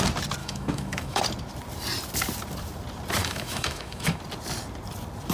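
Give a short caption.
Scattered knocks, taps and clicks of metal skirting panels being fitted by hand into the trim at the base of a mobile home.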